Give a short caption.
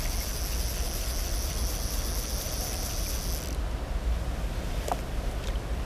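Steady low rumble and hiss of wind on the camera microphone out on open water.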